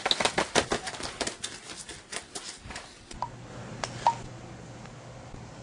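A quick, irregular run of sharp clicks and taps that stops about three seconds in. After that comes a quieter stretch with a low steady hum and a couple of single clicks.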